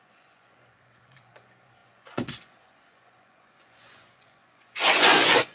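Duvet-cover fabric being ripped by hand along the grain: one loud tear lasting under a second near the end. Before it come a few light clicks and a brief short sound about two seconds in.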